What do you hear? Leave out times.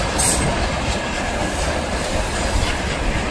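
Freight train's loaded flatcars rolling past at close range: a steady rumble of steel wheels on the rails, with irregular clacks as the wheels cross the rail joints.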